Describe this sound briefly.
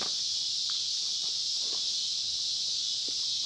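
A steady chorus of insects, a dense, high, unbroken buzz. A few faint knocks sound now and then.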